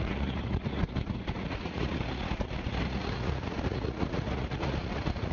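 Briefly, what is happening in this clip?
Steady wind rushing over the microphone of a rider on a Kawasaki Z900 motorcycle at speed, with the bike's running noise underneath.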